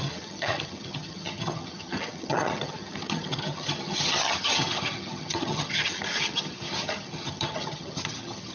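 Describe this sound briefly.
Craft paper and cardboard being folded, creased and pressed by hand on a cutting mat.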